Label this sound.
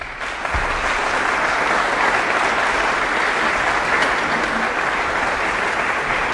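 applause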